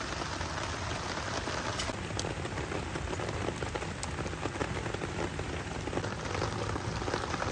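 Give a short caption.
Steady rain falling, heard from under a camping tarp.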